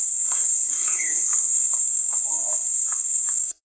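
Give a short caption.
Steady high-pitched insect chorus.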